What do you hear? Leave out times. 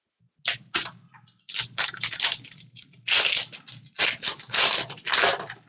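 Foil wrapper of a 2015 Panini Prizm football card pack torn open and crinkled by hand.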